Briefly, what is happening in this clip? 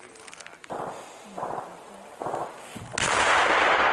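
Bangalore torpedo detonating.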